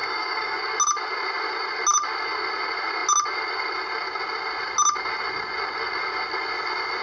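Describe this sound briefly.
Uniden Bearcat 980SSB CB radio hissing with receiver static on lower sideband, no station heard.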